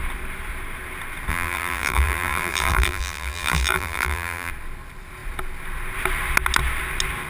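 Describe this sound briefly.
Downhill mountain bike running fast down a dirt trail: steady wind and tyre noise on a helmet-mounted microphone, with the bike's chain and frame rattling over bumps.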